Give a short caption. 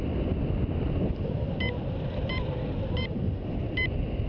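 Airflow buffeting the microphone in paraglider flight, a steady low rush. Over it come runs of short, high, evenly spaced beeps, the kind a paragliding variometer gives when the glider is climbing.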